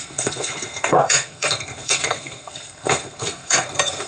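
Metal spoon clinking and scraping against a bowl while stirring frozen wild strawberries coated in starch: irregular clinks, the loudest about a second in.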